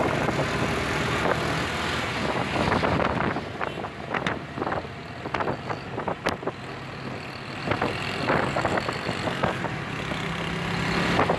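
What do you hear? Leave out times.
Street traffic: motorcycles and other vehicles passing one after another.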